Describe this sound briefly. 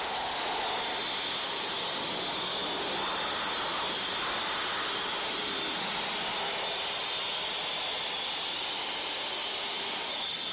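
Pressure-washer wand spraying water over the engine bay.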